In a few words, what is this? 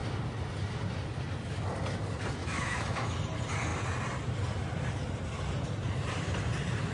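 freight train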